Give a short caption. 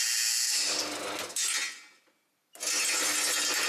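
Bench drill press running with its motor humming steadily while a small bit drills holes in a fridge slide.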